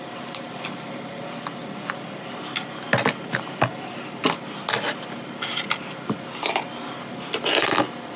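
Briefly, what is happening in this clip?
Small objects being handled and set down on a wooden desk: irregular clicks and knocks.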